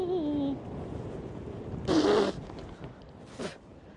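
A person's long, wavering groan falling in pitch, trailing off under a second in. About two seconds in comes a short, loud rush of noise, and a fainter brief one near the end.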